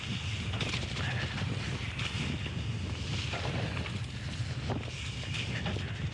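Wind rushing over the camera microphone on a moving mountain bike, a steady low rumble, with tyre noise and scattered short knocks and rattles from the bike on the trail.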